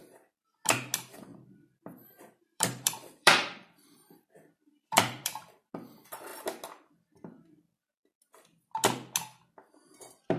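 Battery spot welder firing through a spring-loaded electrode holder, welding a thin 0.15 mm strip onto a cylindrical battery cell: a series of sharp snaps, about one every second or two, several with a short low hum.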